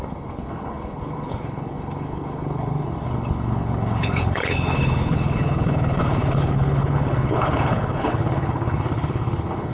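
A motorcycle engine passing by in the background: its low hum swells over a few seconds and then fades. A single sharp metallic clink rings out about four seconds in.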